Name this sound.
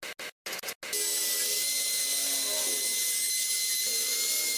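rotary tool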